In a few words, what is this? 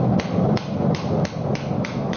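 hammer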